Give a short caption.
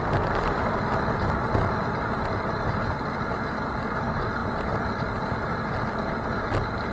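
Steady wind and road noise of a bicycle ride, picked up by a bike-mounted action camera.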